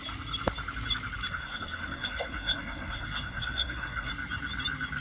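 Frogs calling in a night chorus: a continuous fast pulsing trill with short chirps repeating above it.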